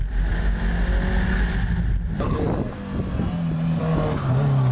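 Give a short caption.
Subaru Impreza WRX STI Spec C rally car's turbocharged flat-four engine at full race effort, its pitch repeatedly falling and climbing as it lifts and accelerates.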